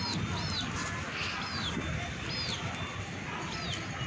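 Small birds peeping: short, high chirps that rise and fall, repeated every half second to a second over a steady low rumble, with a brief thump about two seconds in.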